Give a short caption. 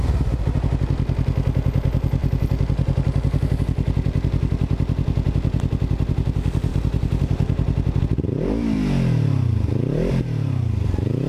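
Kawasaki motorcycle engine heard from the rider's position while riding.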